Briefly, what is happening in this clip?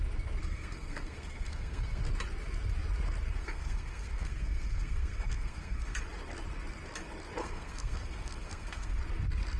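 Night street ambience.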